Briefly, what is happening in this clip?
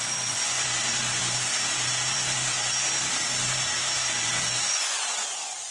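Corded electric drill running steadily with a high motor whine, its bit boring into a pumpkin's rind and flesh.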